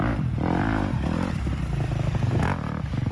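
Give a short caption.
Dirt bike engine ridden through deep mud on a woodland race trail.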